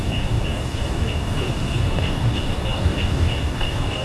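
Outdoor ambience by open water: a low rumbling noise under an evenly repeating series of short, high chirps, about three a second, from an insect or bird.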